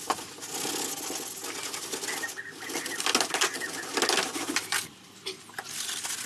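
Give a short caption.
Stiff brush scrubbing soapy degreaser over the plastic front bumper and grille of a VW Crafter, in irregular scratchy strokes, with a few sharp knocks as the plastic parts are handled and turned over.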